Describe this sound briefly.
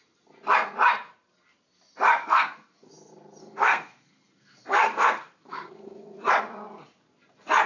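Poodle barking in short, sharp barks, about fifteen of them, often in quick pairs with pauses between.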